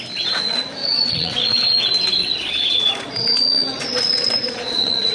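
A bird singing a string of high, clear whistled notes. Each note is held about half a second, and they hop up and down in pitch one after another.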